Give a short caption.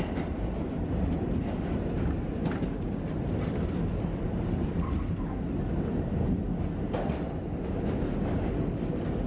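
New York City subway R46 train running through a tunnel, heard from inside the car: a steady loud rumble of wheels on the rails with irregular clicks over rail joints.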